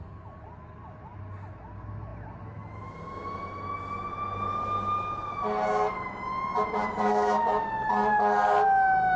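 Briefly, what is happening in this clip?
Fire engine sirens.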